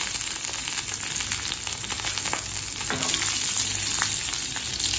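Tempering of mustard seeds, cumin, dals, garlic, curry leaves and dried red chillies sizzling in hot sesame oil in a stainless steel pan, with scattered small pops and crackles.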